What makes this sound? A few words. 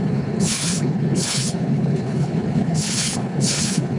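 spray paint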